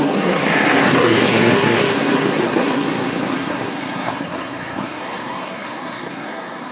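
A motor vehicle passing by: engine and road noise swell to their loudest about a second in, then fade away slowly.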